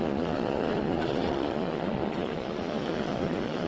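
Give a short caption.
Steady rush of wind on the microphone over a choppy sea, with small waves washing and breaking.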